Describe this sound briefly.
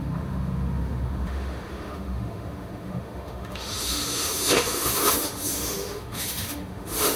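Tom yum instant noodles being slurped from a paper cup, in several short bursts, with a plastic fork scraping in the cup.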